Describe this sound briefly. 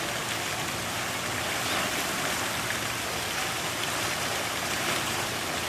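Water splashing and churning steadily as two elephants wade and spar in a deep pool, throwing up spray.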